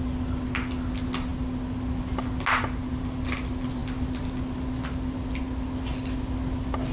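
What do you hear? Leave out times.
Peregrine falcon tearing at quail meat with its beak: scattered soft clicks and wet pulls.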